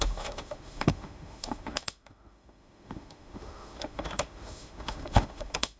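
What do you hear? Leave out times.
Irregular light clicks and taps of handling noise.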